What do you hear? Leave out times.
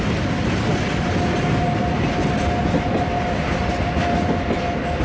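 Freight train of oil tank wagons hauled by an EF210 electric locomotive rolling past, a steady, loud rumble with the wheels clacking over the rail joints.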